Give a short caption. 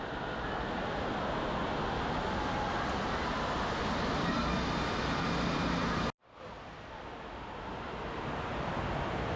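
Indoor water park din: water rushing out of the tube slides and splashing into the pool, with a steady wash of distant voices echoing in a big hall.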